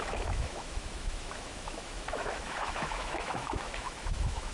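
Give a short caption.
Footsteps and rustling on a sandy creek bank with dry leaves and grass.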